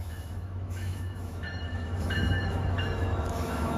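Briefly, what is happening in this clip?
SunRail diesel locomotive sounding three short horn blasts as it approaches, over the steady drone of its engine.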